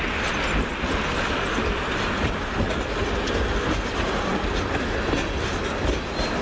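Freight train's tank cars rolling past, steel wheels knocking and clicking over the rail joints in a steady clatter.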